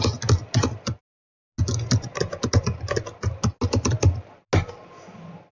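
Typing on a computer keyboard: a quick run of key clicks, a pause of about half a second, a longer run, then one separate keystroke near the end.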